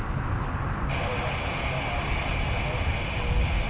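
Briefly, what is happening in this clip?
ShinMaywa US-2 amphibian's four turboprop engines running, a loud steady drone of propellers and turbines.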